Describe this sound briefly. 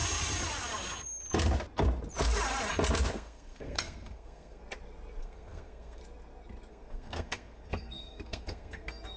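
Screws being driven to refasten the fridge's plastic rear panel.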